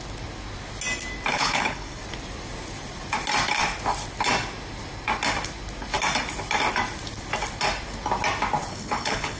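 Flour-dusted mackerel fillets frying skin-side down in olive oil in a steel pan over a medium gas flame: a steady sizzle broken by about a dozen irregular sharp crackles and spits. Near the end a metal spatula clinks against the pan.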